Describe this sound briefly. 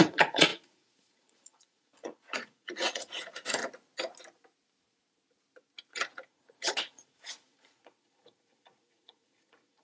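Metal clamps and jig parts clicking, clattering and knocking against a wooden block and the drill press table as the workpiece is re-clamped. The sounds come in scattered groups with pauses between.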